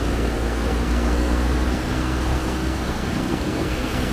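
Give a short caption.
Two vehicles drive past over a steady rush of water from the swollen, flooded stream.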